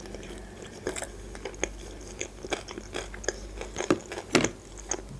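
Close-miked chewing of a mouthful of crumb-coated sushi rolls: irregular wet crunches and mouth clicks, with a louder crunch or knock about four seconds in.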